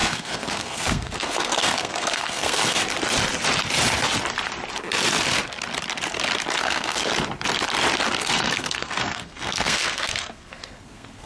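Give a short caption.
Plastic packaging crinkling and crackling in the hands as a poly mailer and a zip-sealed plastic bag are pulled open, in irregular bursts with a few sharper snaps.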